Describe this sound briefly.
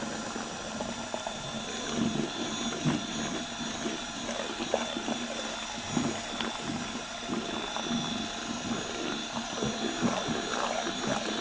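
Cordless drill running steadily with a paddle mixer, churning and sloshing liquid epoxy resin as metallic pigment is mixed into it in a plastic bucket.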